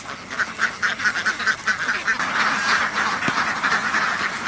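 A large flock of domestic laying ducks quacking, many short calls overlapping into a steady, dense chatter.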